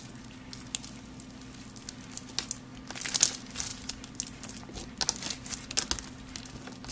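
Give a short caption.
Clear slime packed with pink beads being poked, stretched and squeezed by hand.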